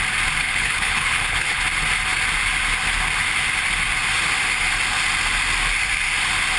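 Touring motorcycle cruising at highway speed: steady wind rush over the bike-mounted camera, with engine and road noise underneath.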